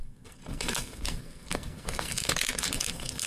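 Plastic snack packet crinkling as it is handled, in short irregular rustles starting about a second in.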